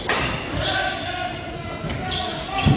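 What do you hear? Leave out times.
Badminton doubles rally in a large hall: sharp smacks of rackets hitting the shuttlecock and players' footfalls on the court, irregularly spaced. People's voices talk and call out through most of it.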